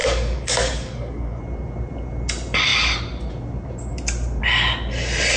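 Quick gulps of water from a plastic bottle, then a few breathy exhales through the mouth, a reaction to the burn of sriracha.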